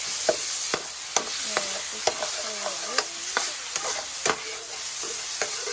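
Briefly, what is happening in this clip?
Diced onion and fresh tomatoes sizzling steadily in olive oil in a frying pan.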